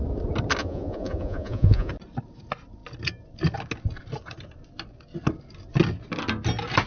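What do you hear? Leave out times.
Boiler flue elbow being handled and seated on the boiler's flue outlet by gloved hands.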